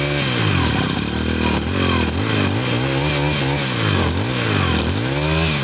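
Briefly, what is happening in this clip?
Honda GX25 four-stroke brush-cutter engine running steadily.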